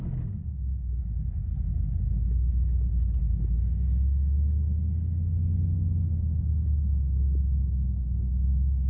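2006 Mustang GT's 4.6-litre V8, fitted with Hot Rod camshafts, idling steadily with a deep, even rumble, heard from inside the cabin.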